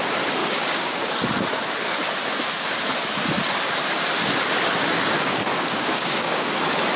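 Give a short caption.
Ocean surf washing steadily over the shallows.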